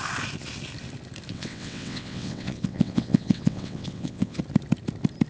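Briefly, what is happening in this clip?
Bare hands patting and pressing breadcrumbs onto a large raw steak.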